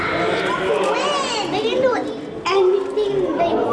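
Overlapping voices of children and adults talking and calling out, with no clear words.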